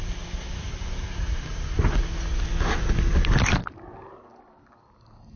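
Jet ski engine running, mixed with rough wind rush on the microphone that swells to a loud peak about three seconds in. The sound then cuts off abruptly to near silence, and a faint noise creeps back near the end.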